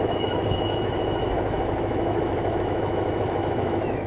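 Usha Janome Allure DLX electric sewing machine running steadily, stitching a darn over a tear in cloth, with a thin motor whine over the needle's steady clatter. The whine drops in pitch just before the end and the machine stops.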